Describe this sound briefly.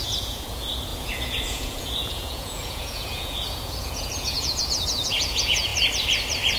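Several songbirds calling and singing in the trees: short repeated notes and rapid trills, overlapping, over a low uneven rumble on the microphone.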